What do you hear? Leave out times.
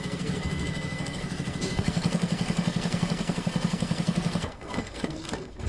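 Industrial sewing machine stitching along the edge of a leather cover in a fast, even rhythm.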